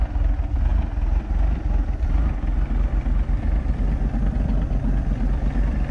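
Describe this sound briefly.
Mercruiser 140 3.0-litre four-cylinder inboard marine engine starting suddenly and running steadily on a newly fitted Sierra carburetor that still needs its mixture fine-tuned.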